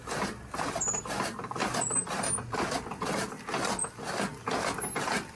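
Hand-cranked chaff cutter (toka) chopping green fodder: the flywheel's blades slice through the stalks in a quick, uneven run of crunching chops and mechanical clatter, the machine turned by hand because its electric motor is without power.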